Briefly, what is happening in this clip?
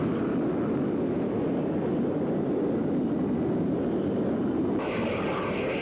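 Jet engines of the Red Arrows' Folland Gnat formation flying past in a display, a continuous rushing jet noise at an even level.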